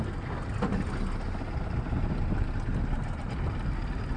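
Steady low rumble and wash of a small outboard-powered fishing boat at sea: the outboard motor running, with water against the hull and wind on the microphone.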